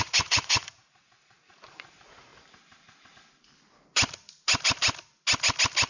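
Airsoft rifle firing strings of fast, evenly spaced shots, about seven a second. One string stops about a second in. After a pause comes a single shot, then two more strings near the end.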